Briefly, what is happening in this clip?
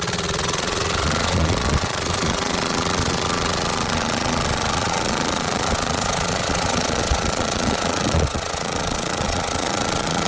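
Air-cooled 5.5 hp Honda four-stroke lawnmower engine, mounted as an outboard on an Evinrude 6 hp lower unit, running steadily under load as it drives the boat along.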